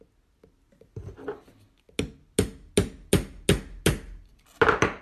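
Hammer tapping a punch to drive a cut-off rivet out through the backspacer of a Spyderco Manix2 Lightweight knife clamped in a vise. There are about seven sharp taps, roughly three a second, starting about two seconds in after some lighter handling knocks.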